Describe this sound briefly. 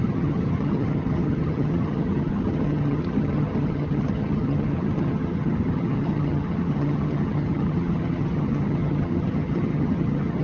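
Steady in-flight cabin noise of an Airbus A319-132 heard from a window seat beside the wing: rushing airflow and the drone of its IAE V2500 turbofan engines, a deep, even rumble.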